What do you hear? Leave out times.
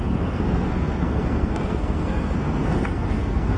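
Steady rumble of a New York City subway 1 train of R62A cars approaching on an elevated steel viaduct, mixed with city street traffic.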